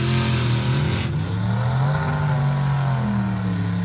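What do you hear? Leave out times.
Ford mud truck engine revving in repeated surges, its pitch climbing and dropping again and again, over a steady low engine drone.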